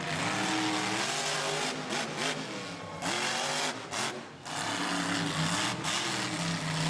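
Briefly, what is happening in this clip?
Monster truck engine revving hard again and again.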